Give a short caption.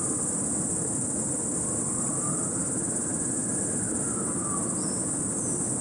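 Cicadas singing in a dense, steady, high-pitched chorus.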